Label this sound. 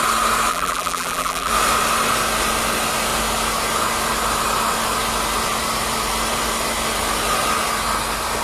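hair dryer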